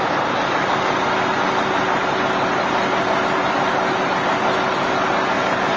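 Engine running steadily with a constant low hum and no change in speed.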